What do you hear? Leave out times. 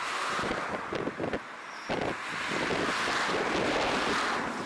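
Road traffic passing on a highway.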